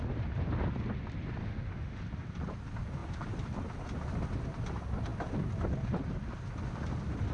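Wind buffeting the microphone over the steady rumble of a wheeled dog cart rolling on a gravel track behind a running sled-dog team, with scattered ticks and rattles from stones and the rig.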